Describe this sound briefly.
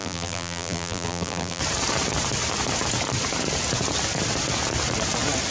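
Heavy rain falling on tree leaves: a steady hiss thick with the ticks of single drops.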